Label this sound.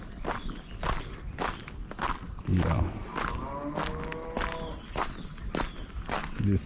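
footsteps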